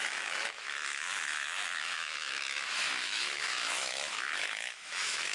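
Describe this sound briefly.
Motocross bike engines revving up and down as riders race round the dirt track, a continuous buzzing with wavering pitch.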